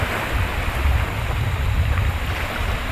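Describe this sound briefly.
Wind rumbling and buffeting on the microphone over a steady wash of sea water.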